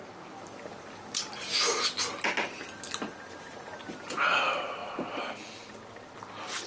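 Close-up eating sounds of a man eating chicken wings: chewing and biting with a few soft clicks, and a louder hissy stretch lasting about a second around four seconds in.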